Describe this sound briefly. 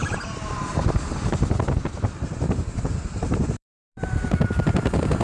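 Fire engine sirens passing, heard from inside a moving car over steady road and tyre noise.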